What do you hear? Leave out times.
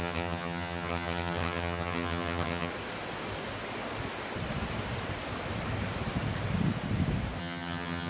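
Shallow stream rushing over a stone-paved bed and small riffles.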